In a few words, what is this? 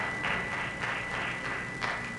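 applause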